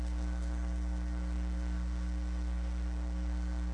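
Steady electrical mains hum with a stack of evenly spaced overtones, unchanging throughout, with a few faint clicks above it.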